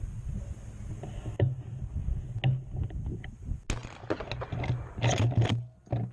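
Irregular knocks, clacks and rubbing from handling of a camera mounted on a shotgun, several sharp single knocks and then a quick cluster of them a little after halfway, over a low rumble.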